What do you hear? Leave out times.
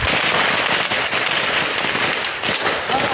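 Gunfire: dense, irregular cracks of automatic weapons fire that start suddenly and run on.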